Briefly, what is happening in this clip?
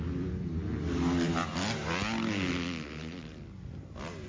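Motocross bike engines revving hard as they ride, the pitch climbing and dropping again and again.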